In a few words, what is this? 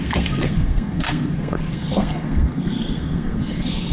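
birds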